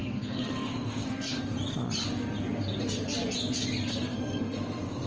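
Small caged birds chirping and twittering, many short high calls scattered and overlapping, over a steady low hum.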